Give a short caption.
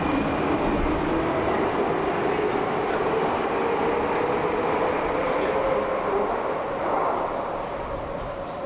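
Prague metro line B train running.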